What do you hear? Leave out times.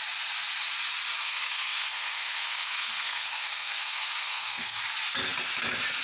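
Bolognese meat sauce sizzling steadily in a hot nonstick pan while it is stirred and spread with a metal spoon.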